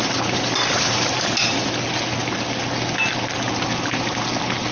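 Chicken curry in coconut milk sizzling steadily in a stainless-steel pan while a slotted metal spoon stirs it, clinking sharply against the pan three times.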